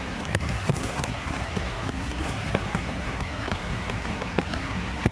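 Heavy rain falling steadily, a dense patter with many sharp taps of single drops striking close by.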